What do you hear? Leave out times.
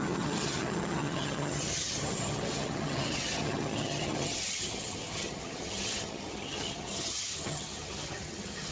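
Steam locomotive, a USATC S160 2-8-0, venting steam in a loud, steady hiss.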